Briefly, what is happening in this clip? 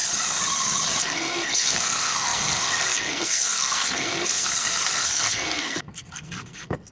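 Table saw with its blade through a bench top, cutting a wooden strip.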